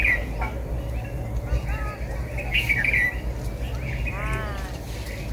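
Purple sunbird chirping in short, high bursts, at the start and again about two and a half seconds in, with a lower run of arching notes near the end, over a steady low hum.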